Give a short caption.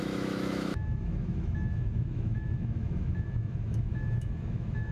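A roadside sugarcane juice crusher belt-driven by a small stationary petrol engine, running steadily with its geared rollers turning.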